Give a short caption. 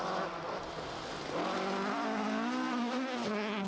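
Ford Escort Mk2 rally car's engine at full throttle on a gravel stage, the revs rising and falling quickly with throttle lifts and gear changes as the car comes past close by.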